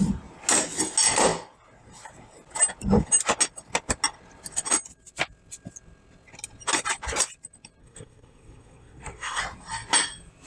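Irregular metallic clinks, taps and short scrapes of wrenches and router collet parts as a router bit is installed and tightened, sped up about five times.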